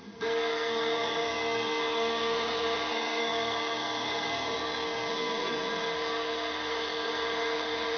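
Rollease 25 mm lithium-ion battery tubular shade motor (1.1 Nm, 40 rpm) running with no load: a steady electric hum with a clear pitch that starts about half a second in and cuts off suddenly near the end. A faint click comes just before it starts.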